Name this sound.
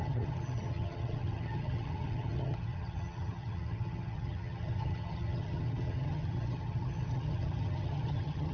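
truck engine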